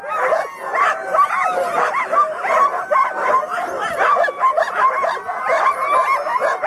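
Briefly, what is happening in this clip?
A team of harnessed sled dogs (huskies) barking, yipping and howling over one another without a pause. It is the excited pre-run noise of dogs waiting on the gangline to be let go.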